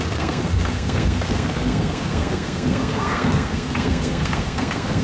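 Low, steady rumbling with scattered faint knocks and brief murmured voices, as performers move about on a stage.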